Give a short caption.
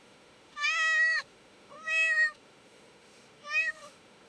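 Hungry stray ginger cat meowing.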